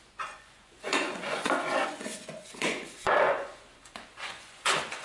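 Workshop handling noise: a series of knocks, clinks and scrapes as tools and containers are handled and set down on a wooden bench, with one sharp click past the middle.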